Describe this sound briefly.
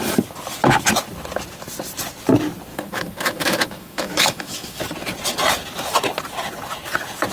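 Cardboard product packaging being handled: boxes sliding and rubbing against each other and a box flap being opened, with several sharp taps and knocks scattered through.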